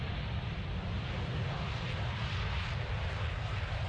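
Fixed-wing display aircraft flying past, its engine noise loud and steady with a heavy low rumble, growing brighter about halfway through.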